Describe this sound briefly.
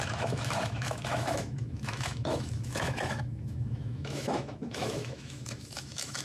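Cardboard trading-card blaster box being opened and its foil card packs handled: a string of sharp crackles, crinkles and rustles of cardboard and foil wrapper.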